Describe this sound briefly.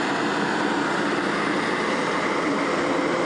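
Electric blower fan of an inflatable tube man running close by: a loud, steady rush of air with a low hum underneath.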